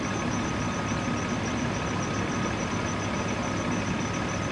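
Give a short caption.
Fire engines idling, a steady engine hum with a constant low tone and a thin high whine.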